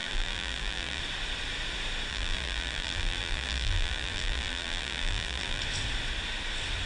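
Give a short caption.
Mountain stream water rushing steadily.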